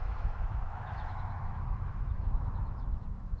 Grass Lake Sanctuary - Field Sounds
These are the sounds youll hear in this field, surrounding by growing green things.
Manchester, Michigan USA